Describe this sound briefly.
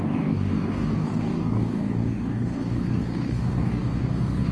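Chao Phraya river boat's diesel engine running under way, a loud steady drone over rushing water.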